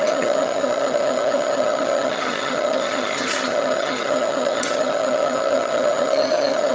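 Electric motors and gearing of a toy RC excavator whirring steadily as its arm and bucket move, with a few light clicks.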